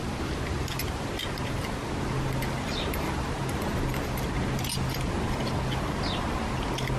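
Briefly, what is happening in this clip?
Scattered light metallic clicks and taps of a brake pad and its backing plate being worked by hand into a motorcycle's rear brake caliper, over a low steady hum.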